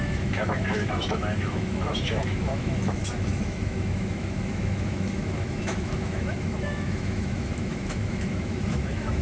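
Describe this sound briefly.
Steady cabin noise inside a Boeing 767 taxiing.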